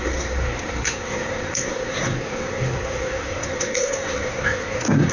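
A few sharp clicks, with a longer, louder crackle near the end, over a faint steady high tone.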